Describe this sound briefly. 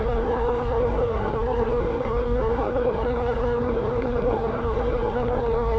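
A steady machine-like hum: one constant mid-pitched tone with a few fainter tones over an even hiss, unchanging throughout.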